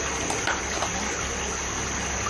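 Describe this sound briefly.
Shallow stream water trickling and splashing as hands rinse pearls and an opened freshwater mussel shell, with scattered light clicks of pearls and shell being handled.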